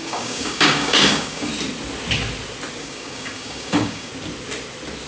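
A sneaker being handled and turned over in the hand close to the microphone: a few light knocks and rubs, the loudest two close together about a second in.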